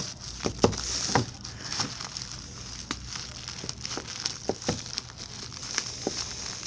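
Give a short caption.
Clear plastic bag crinkling as hands open and handle it, with irregular sharp crackles.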